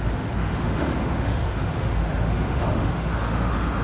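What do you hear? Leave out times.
Doosan forklift's engine running steadily, holding the raised wall panel, with a few light clinks over it.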